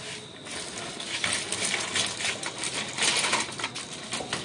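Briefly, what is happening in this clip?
Baby walker's small plastic wheels rolling over rough concrete.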